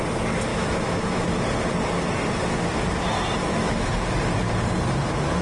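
Steady engine and running noise of a subway snow-clearing vehicle travelling along the track, heard inside its cab.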